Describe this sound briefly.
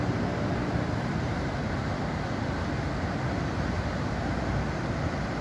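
River water rushing over rocks and through shallow rapids in a rocky gorge: a steady, even rush.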